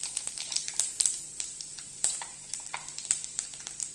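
Mustard, cumin and fenugreek seeds frying in hot sesame oil in a clay pot, a sizzle broken by many irregular sharp pops as the mustard seeds splutter. The spluttering is the cue that the tempering is ready.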